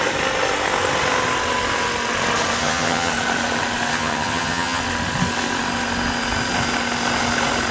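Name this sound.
RC helicopter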